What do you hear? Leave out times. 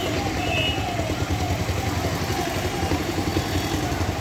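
Road traffic moving through a flooded city street: a steady wash of engine and water noise, with vehicle horns honking several times in short blasts.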